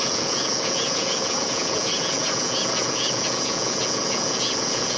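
Outdoor background of insects chirping: faint short chirps repeating every fraction of a second over a steady hiss, with a faint steady hum underneath.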